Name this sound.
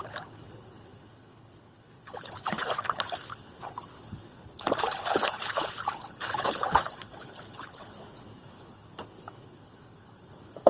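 fish splashing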